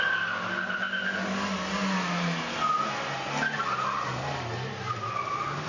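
Rally car engine revving up and down as the car is driven hard through a tight turn, its tyres squealing several times on the tarmac.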